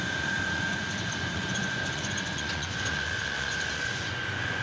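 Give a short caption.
A vacuum truck's engine and road noise heard inside the cab at steady highway speed, with a constant high whine running over the low rumble.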